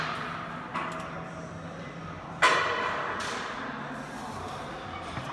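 Metal clanks from a plate-loaded vertical leg press as the lifter handles its weighted carriage: lighter knocks near the start and about a second in, and a sharp ringing clank about two and a half seconds in, the loudest, followed by a smaller one.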